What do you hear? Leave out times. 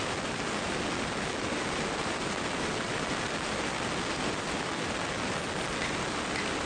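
Heavy rain falling steadily, an even hiss.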